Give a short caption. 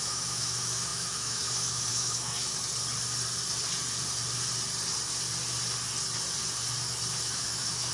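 Water running steadily from a tap into a bathroom sink.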